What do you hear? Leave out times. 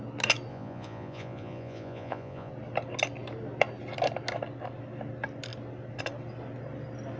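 Irregular sharp metal clicks and clinks of an adjustable wrench working the loosened locknut on a scooter's CVT clutch and rear pulley assembly, coming in small clusters.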